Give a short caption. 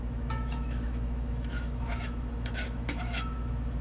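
A spoon scraping against a pot while dishing out food, in about four short scraping spells, over a steady low hum.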